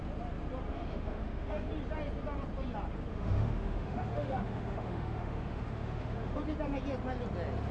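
Engine of a flatbed truck with a loader crane running as the truck moves slowly past, revving up about three seconds in. Voices talk in the background.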